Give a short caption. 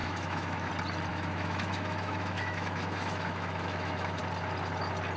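Crawler bulldozer's diesel engine running steadily at constant speed.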